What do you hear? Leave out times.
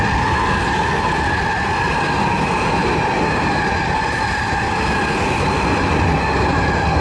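Electric commuter trains passing at speed, one after another: a rush of wheels on rail with a steady high-pitched motor whine. The sound swells, fades.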